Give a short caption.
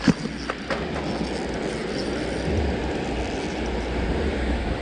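Footsteps and rustling through grass.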